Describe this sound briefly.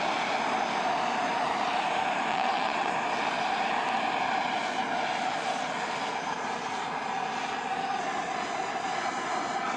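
Handheld propane torch burning with a steady roar as it scorches the surface of a chainsaw-carved wooden sculpture to darken and colour the wood.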